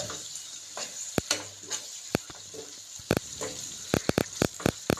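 Thick tomato-onion masala sizzling in a non-stick frying pan as it is stirred with a spatula, with irregular sharp clicks and scrapes of the spatula against the pan over a steady frying hiss.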